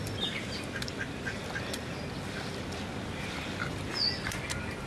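Ducks quacking faintly in the background over a low steady hiss, with a few light clicks of a stone grinder on a stone slab. A short high chirp and two sharp clicks come about four and a half seconds in.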